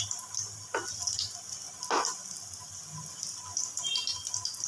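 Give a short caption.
Potato pakoras frying in hot oil in a pan: a steady sizzle with scattered crackles and sharp clicks as they are turned with a metal spatula.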